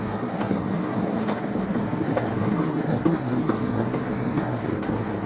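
Smyth book-sewing machine running: a steady mechanical din with a sharp tick repeating about once a second as it cycles.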